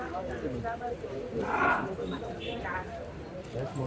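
Background street chatter: voices of people talking nearby over the low hum of a busy city street.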